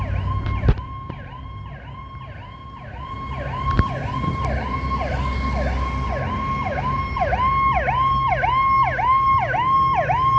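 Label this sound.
fire engine siren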